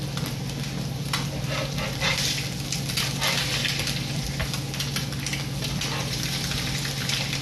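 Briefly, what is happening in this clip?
Fried eggs sizzling on an electric griddle, with a spatula and fork scraping and clicking against the griddle and a plate.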